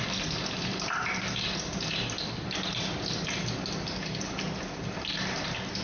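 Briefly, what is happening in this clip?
Oil sizzling in a frying pan as rolls of minced pork wrapped in wild betel leaves fry. The sizzle is loud.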